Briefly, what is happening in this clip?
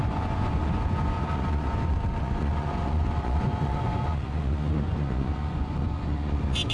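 Yamaha R15 V4's 155 cc single-cylinder engine running steadily at highway cruising speed, under heavy wind rush on the microphone.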